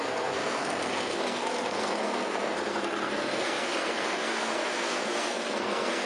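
2012 1000cc MotoGP racing motorcycle engines running at high revs, loud and continuous, with a rising engine note near the end.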